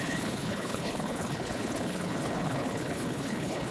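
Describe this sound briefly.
Mil Mi-24/Mi-35 "Hind" attack helicopter running on the ground with its rotors turning: a loud, steady turbine and rotor noise with a constant low hum.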